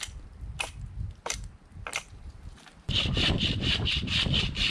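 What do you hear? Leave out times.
Dry firewood being broken and worked for a small campfire.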